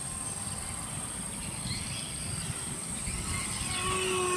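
Micro RC model plane's electric motor and propellers buzzing faintly at a distance over a steady outdoor hiss with a thin high whine. A steadier motor tone comes in and grows a little louder in the last second as the plane draws nearer.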